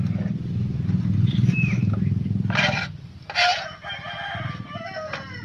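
A rooster crowing once, about three and a half seconds in, a long call that drops in pitch at the end. Before it, a low motor-like rumble runs through the first half.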